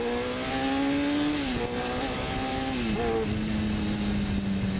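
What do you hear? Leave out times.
Honda Hurricane 1000 (CBR1000F) inline-four engine under way. It revs up and eases off early on.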